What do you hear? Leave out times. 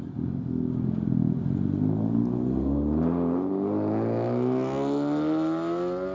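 Subaru Impreza WRX's turbocharged flat-four running at low revs with a deep, steady note.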